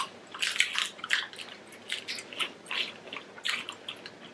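Eating sounds from large shell-on prawns: irregular wet crackles, clicks and smacks of chewing, mixed with the shells being pulled apart by hand.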